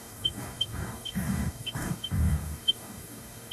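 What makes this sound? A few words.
CNC mill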